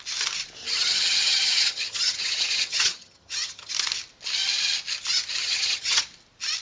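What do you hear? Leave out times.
LEGO Mindstorms Rubik's-cube-solving robot at work.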